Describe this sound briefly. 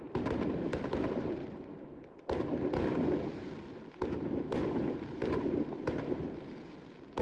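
Aerial fireworks bursting in a rapid string.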